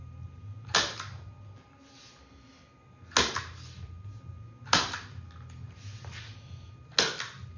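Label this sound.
point driver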